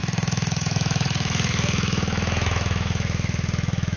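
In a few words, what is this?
engine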